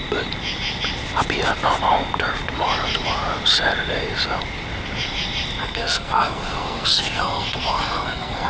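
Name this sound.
whispering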